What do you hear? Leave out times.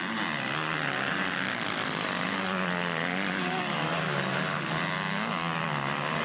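Several motocross bikes' engines revving as they ride through a dirt corner, overlapping, each pitch rising and falling with the throttle.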